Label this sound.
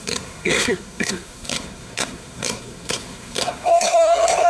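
drum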